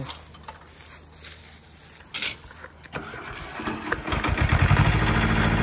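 Ford 1100 compact tractor's diesel engine coming up to speed about four seconds in, then running loudly and steadily. A single sharp knock comes a little before it.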